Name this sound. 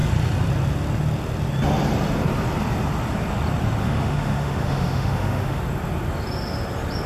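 vehicle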